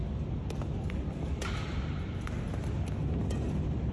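Several faint, sharp taps, roughly every half second, from a badminton racket striking a shuttlecock in soft net-shot practice, over the low hum of an indoor hall.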